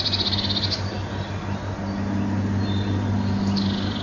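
Eurasian nuthatch scolding: a fast, high trill in the first second and another starting near the end, with a short high note between. A steady low hum runs underneath.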